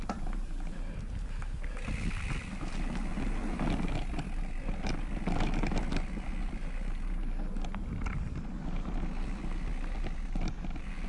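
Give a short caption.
Specialized Stumpjumper Evo mountain bike being ridden along a dirt trail, heard from a handlebar-mounted camera: steady rumble of tyres and wind on the microphone, with frequent sharp clicks and rattles from the bike over rough ground.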